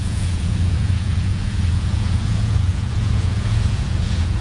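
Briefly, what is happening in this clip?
Freight cars of a CN freight train rolling past on steel wheels: a steady, heavy rumble of wheels on rail.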